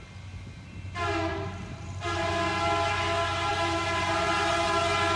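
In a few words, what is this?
freight train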